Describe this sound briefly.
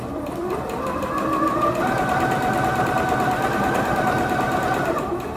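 Computerised sewing machine stitching a seam.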